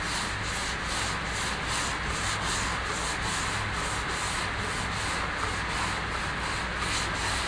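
Hand sanding of a car's front fender: a sanding pad is rubbed by hand over body filler, giving a steady rasp in quick back-and-forth strokes, about three a second.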